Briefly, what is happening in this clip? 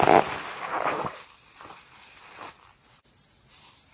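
Sudsy sponge squeezed in gloved hands.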